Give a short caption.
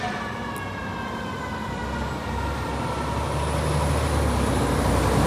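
FDNY fire apparatus responding with its siren sounding.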